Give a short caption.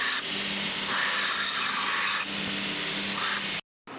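Belt grinder grinding the forge scale off a forged steel knife blade: a steady abrasive hiss over the motor's hum that swells and eases.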